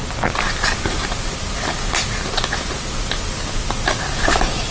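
Hockey trading cards being flipped through by hand, card sliding over card, making faint, irregular ticks and clicks.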